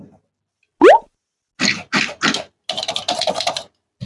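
A short rising whistle-like glide about a second in. It is followed by rustling, knocking and a dense run of rapid clicks as a plastic toy strawberry and a squishy stress-ball strawberry are picked up and handled.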